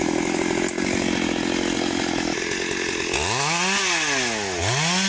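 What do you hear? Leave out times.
Two-stroke chainsaw running: after a spell of idling, the throttle is blipped up and down again and again.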